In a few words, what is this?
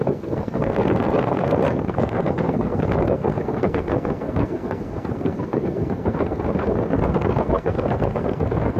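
wind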